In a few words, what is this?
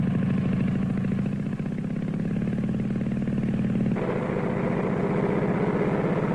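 motorcycle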